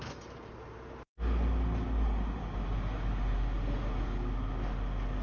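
A steady low rumble, like a nearby engine running, starts abruptly about a second in after a brief dropout. A short knock comes near the end.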